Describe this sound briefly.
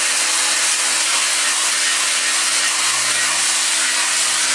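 A 7-inch angle grinder with a sanding disc on a backing pad running steadily against the hardened steel face of an anvil, a continuous high-pitched grinding that takes metal off to flatten the sagging face.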